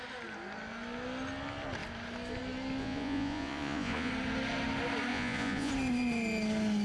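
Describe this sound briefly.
Peugeot 208 VTi R2 rally car's 1.6-litre naturally aspirated four-cylinder engine revving hard at full throttle, its pitch climbing and dropping again and again through gear changes and lifts.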